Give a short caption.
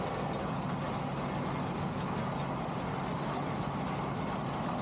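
Claas Lexion 8800 combine harvester running steadily while harvesting corn, heard from beside its rubber track: a loud, even machine din with no change.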